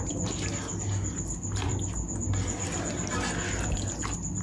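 Spoon stirring chana dal with freshly added water in a cooking pot, with a few soft clinks and knocks of the spoon against the pot, the clearest about one and a half seconds in.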